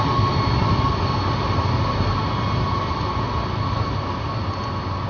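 NTV Italo AGV 575 high-speed electric train pulling away, its low rumble and a steady high electric whine fading as it recedes.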